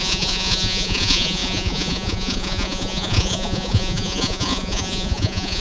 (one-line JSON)
{"title": "Brunswick Heads, NSW, Australia. Rainbow Lorikeets in a local park.", "date": "2010-02-12 17:30:00", "description": "A deafening flock of Rainbow Lorikeets drink nectar from flowering eucalyptus trees in a local park by the beach. Sounds of children and traffic can be heard, showing how human activity and wildlife exist side-by-side.", "latitude": "-28.54", "longitude": "153.55", "altitude": "6", "timezone": "Australia/NSW"}